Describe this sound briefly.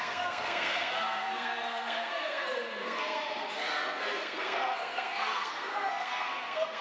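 Basketball being dribbled on a hardwood gym floor during a game, with indistinct voices of players and spectators throughout.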